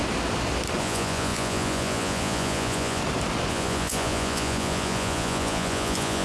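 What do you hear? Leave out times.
Steady rushing hiss of heavy rain or running water, with a few sharp ticks of drops landing close by.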